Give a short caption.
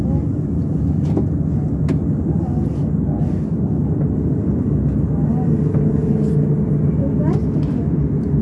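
Steady low hum and rumble of an aerial cable car in motion, heard from inside the cabin.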